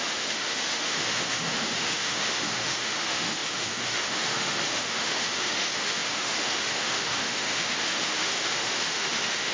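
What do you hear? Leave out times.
Heavy thunderstorm rain pouring steadily onto garden foliage and the ground, a dense even hiss that does not let up.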